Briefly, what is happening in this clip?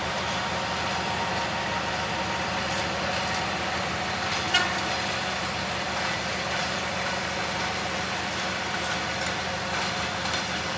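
Locomotive running steadily, a constant mechanical hum with a low drone and a few fainter higher tones.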